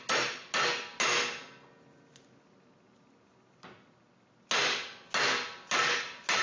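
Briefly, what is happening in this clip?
Mallet blows on a metal driver die, driving a sealed bearing down onto the cement mixer's spindle. About six quick strikes ring out.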